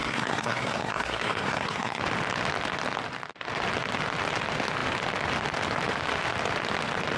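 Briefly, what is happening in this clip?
Steady rain falling, a dense patter of drops.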